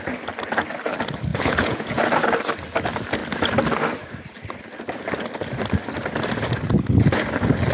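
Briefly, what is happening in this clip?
Canyon Spectral 125 mountain bike descending a dirt trail: tyres rolling over the rough ground, with a dense clatter of knocks and rattles from the bike and wind rushing over the microphone.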